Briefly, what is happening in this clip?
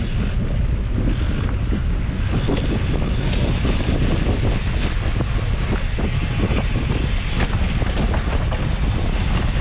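Wind rushing over an action camera's microphone on a moving mountain bike, with a constant crackle of tyres on dry dirt and gravel and the bike rattling over the bumps.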